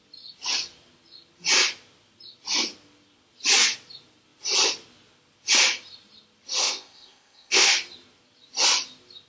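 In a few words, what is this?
breathing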